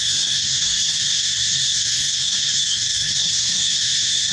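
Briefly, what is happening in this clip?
Loud, steady insect chorus: a high-pitched drone that holds without a break.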